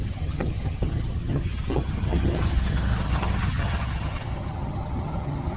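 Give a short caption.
Water running through a well water whole-house filter and out its drain line during a test cycle.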